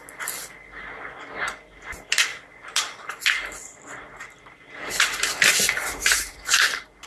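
Paper-wrapped parcel handled in the hands: kraft paper crackling and rustling against the fingers and the twine. A few separate sharp crackles come in the first half, then a longer bout of rustling from about four and a half seconds in.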